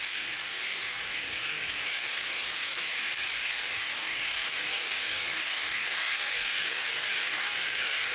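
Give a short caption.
Märklin H0 model freight train with container wagons rolling along the track: a steady hiss and clatter of small wheels on metal rails that slowly grows louder as it draws nearer.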